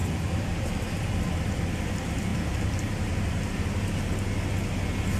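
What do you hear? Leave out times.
Steady low electrical hum under an even hiss, from a running electric machine.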